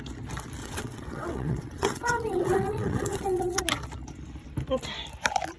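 A small child's wordless, drawn-out vocalizing for about two seconds, with a few sharp knocks of the phone being handled.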